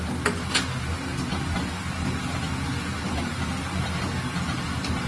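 A steady low machine hum, with two sharp clicks close together about half a second in.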